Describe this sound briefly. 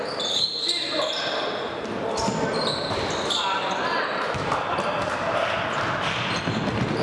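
Live basketball game in a gymnasium: a basketball repeatedly bouncing on the court floor, with players and spectators calling out and the sound echoing around the hall.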